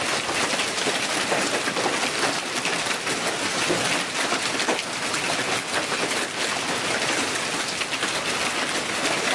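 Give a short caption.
Hailstorm: hailstones pelting down in a dense, steady clatter of countless small hits.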